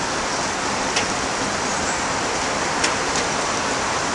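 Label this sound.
outdoor ambience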